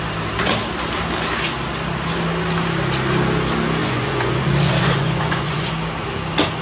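Steady background hiss and low hum, like a running fan or distant traffic, with two sharp knocks, one about a second in and one near the end.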